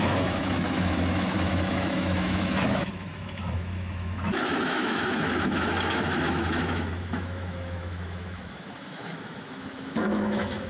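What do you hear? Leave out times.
Huina RC toy excavator at work, with a steady engine-like drone that drops away and comes back several times as the arm and bucket move.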